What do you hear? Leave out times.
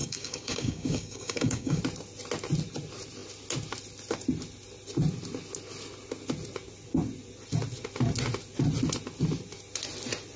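A knife cutting through the outsole stitching of a golf shoe, stitch by stitch: a run of short, sharp, irregular clicks and snaps, with a few brief pauses.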